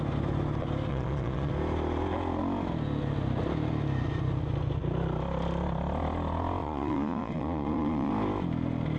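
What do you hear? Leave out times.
Kawasaki KX450F single-cylinder four-stroke motocross engine, heard from on the bike, revving up and falling back again and again as the rider accelerates, shifts and rolls off through the track's turns.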